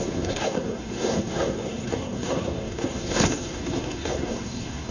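Hand milking: streams of milk squirted alternately from the teats into a pail of frothy milk, in a steady rhythm of two or three squirts a second. One sharp click about two-thirds of the way through.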